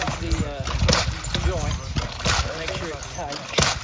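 People talking, with a few sharp knocks about one second, two and a half seconds and just before four seconds in.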